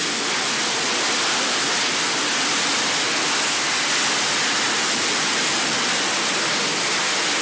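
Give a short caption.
AV-8B Harrier II's Rolls-Royce Pegasus turbofan with a loud, steady jet-blast roar as the jet hovers in vertical landing.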